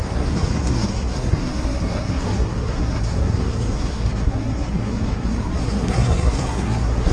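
Scania truck cruising on a highway, heard inside the cab: the diesel engine and tyre noise make a steady low rumble.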